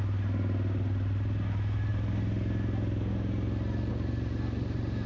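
CFMoto CForce 800 ATV's V-twin engine running steadily under load as it climbs a rough, rocky trail, heard from on board the machine.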